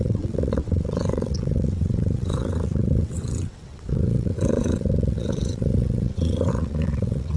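Bengal mother cat purring steadily, in long rhythmic phrases with brief breaks for breath, the longest about three and a half seconds in.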